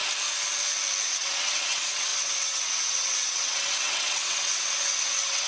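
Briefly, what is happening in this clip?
Handheld angle grinder running steadily under load, its disc grinding the heavily rusted end of an iron bar down to clean metal so that welding current will pass. The motor's whine wavers slightly as the disc bites.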